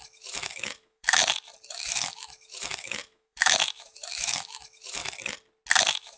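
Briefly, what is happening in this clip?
Crisp potato chips being bitten and chewed close to the microphone.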